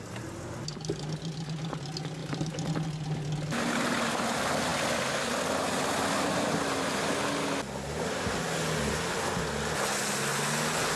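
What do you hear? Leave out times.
Off-road 4x4 engines, a Nissan Patrol and a Toyota Land Cruiser 70 among them, revving up and down while driving through deep mud, over a loud rushing noise. The sound changes abruptly several times.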